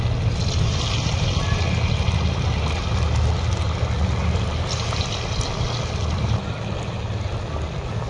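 Hot oil sizzling and bubbling in a steel kadhai as batter-coated samosas deep-fry, the sizzle swelling twice.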